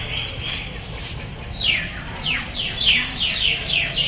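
A bird calling in a run of quick falling whistled notes, several a second, starting about halfway through and growing louder.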